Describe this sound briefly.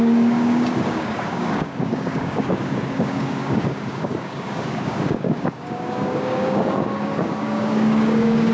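Mercedes C36 AMG's straight-six engine with a K&N carbon cold-air intake, heard from inside the cabin pulling under acceleration at highway speed.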